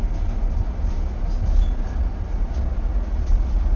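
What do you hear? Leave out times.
Cabin noise of an Enviro200 EV electric bus on the move: a steady low road rumble under the electric drive's whine.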